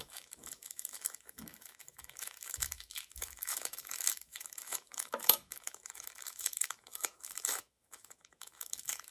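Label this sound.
plastic packaging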